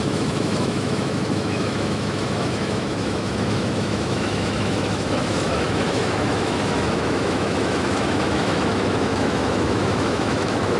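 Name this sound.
ferry engine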